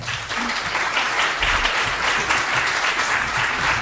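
Audience applauding, swelling over the first second into steady clapping.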